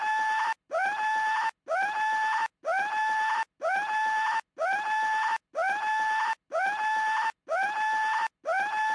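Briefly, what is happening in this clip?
Skull-shaped telephone ringing with a scream instead of a bell.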